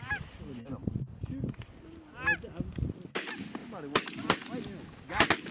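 Geese honking in short calls, then several shotgun shots in quick succession in the second half, the loudest near the end.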